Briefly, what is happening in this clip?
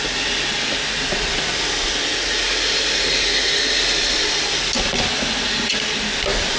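A metal spoon knocks and scrapes against a steel mixing bowl as scoops of nougat cream are lifted out and dropped into a candy cream beater. The sharp knocks come at irregular moments, about eight in all, over a steady background hiss.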